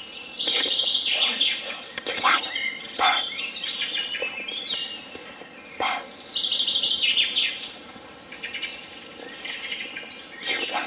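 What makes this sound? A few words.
bird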